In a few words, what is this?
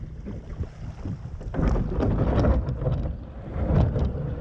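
kayak hull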